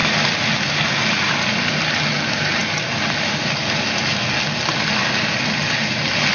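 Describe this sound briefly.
Corned beef and sliced onions sizzling steadily as they fry in a pan, stirred with a spatula.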